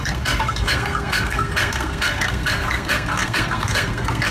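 Pots and pans being banged in a cacerolazo protest against utility-rate hikes: uneven, repeated metallic clanging, about four strikes a second.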